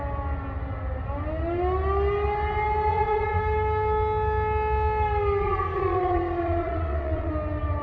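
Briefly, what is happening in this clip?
Civil defence siren sounding Austria's 'Alarm' signal.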